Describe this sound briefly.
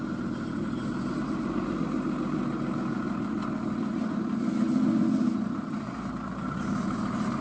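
A Hino diesel dump truck's engine runs as the truck pulls slowly past, its pitch rising and falling several times as it is revved.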